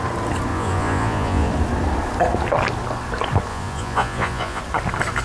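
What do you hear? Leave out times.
A person drinking from a glass jar, with a string of small swallowing gulps and mouth clicks heard close on a clip-on microphone.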